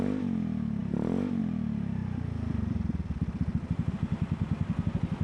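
A 110cc automatic scooter's single-cylinder engine running through an aftermarket racing exhaust. It gives two short throttle blips in about the first second and a half, each rising and falling in pitch, then drops back to an even, pulsing idle.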